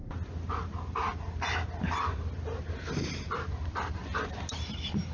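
A German shepherd panting softly, about two breaths a second, with one sharp click near the end.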